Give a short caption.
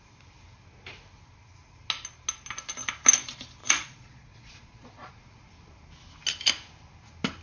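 Metal hand tools knocking, tapping and clinking against a Subaru engine block as a piston and its wrist pin are fitted.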